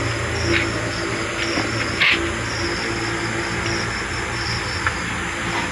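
Crickets chirping steadily over a low steady hum, with a single sharp knock about two seconds in and a couple of fainter ticks.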